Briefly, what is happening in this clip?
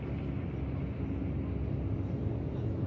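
Steady low rumble of motor vehicle engine noise.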